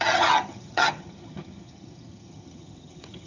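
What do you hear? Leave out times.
A metal spatula scraping and stirring vegetables and egg in a nonstick frying pan: quick irregular scrapes.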